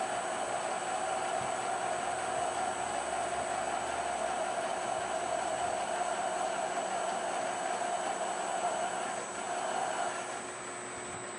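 Metal lathe running steadily as its cutting tool turns down the end of a Tecumseh engine crankshaft; the crank is cutting like cast iron. The sound eases off slightly about ten seconds in.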